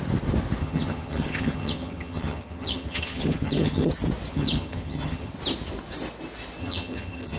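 A small bird repeats a short, high chirp that falls in pitch, about two a second, with low thumps and rustling underneath.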